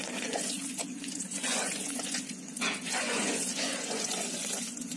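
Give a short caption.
A hand squelching and stirring a wet, grainy rice-flour batter in a pot, in repeated irregular wet strokes.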